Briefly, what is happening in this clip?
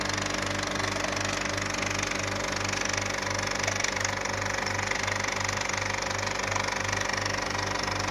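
A motor running steadily: a constant mechanical hum with a regular low throb that does not change in speed.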